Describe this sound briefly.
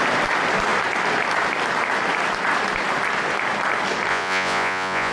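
Audience applause from a hall full of people, a dense patter of many hands clapping that slowly fades.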